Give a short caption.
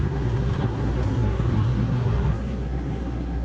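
Tracked excavator's diesel engine running steadily under load.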